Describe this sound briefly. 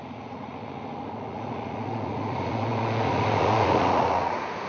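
InterCity 125 High Speed Train's Class 43 diesel power car approaching at speed.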